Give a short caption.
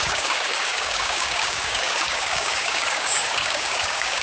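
Small brook flowing: a steady rush and trickle of running water.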